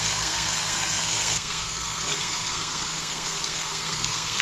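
Chopped beans and vegetables sizzling in a steel kadai over a gas flame, a steady hiss that drops a little about one and a half seconds in.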